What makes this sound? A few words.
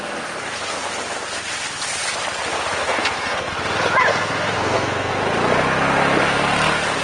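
ATV engine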